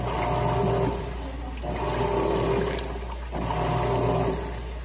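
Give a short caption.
Electrolux Turbo LTC15 top-load washing machine agitating.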